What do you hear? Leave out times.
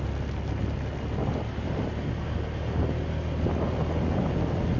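Motorcycle engine running while riding, with a rush of wind and road noise.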